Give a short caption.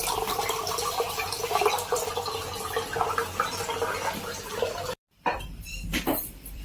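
Water running from the tap of a plastic water cooler into a steel tumbler.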